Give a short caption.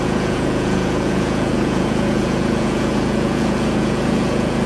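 Woodland Mills HM130MAX bandsaw mill running steadily, its small engine driving the band blade through a ponderosa pine cant as boards are sawn off.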